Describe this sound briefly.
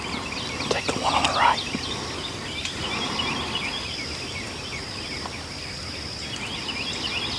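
Outdoor ambience: a steady chorus of rapid high chirps over a thin, steady high whine, with a few short, lower calls from wild turkeys.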